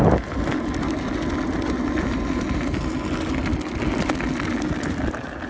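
A small wheel rolling over a bumpy gravel track: steady tyre rumble and crunch with wind on the microphone and scattered small knocks from the bumps, loudest right at the start.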